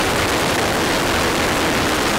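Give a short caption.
Two pulse jet engines running together, a very loud, unbroken drone that holds steady throughout.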